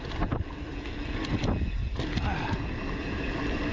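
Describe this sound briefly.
Mountain bike ridden fast down a dirt forest trail, heard from the rider's chest camera: loud tyre rumble on the dirt, with rattles and knocks from the bike over bumps.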